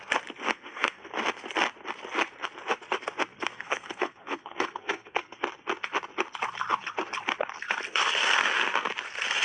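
Close-up chewing of crunchy frozen passionfruit ice dusted with matcha powder: a fast, dense run of crisp crackling crunches, then about eight seconds in a big bite into the ice block gives a longer, louder crunch.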